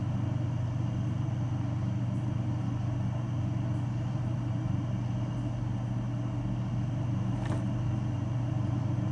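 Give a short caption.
Steady low machine hum that does not change, with a few faint ticks scattered through it.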